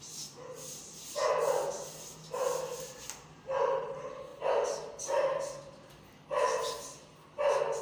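A dog barking repeatedly, roughly once a second, each bark short and separate.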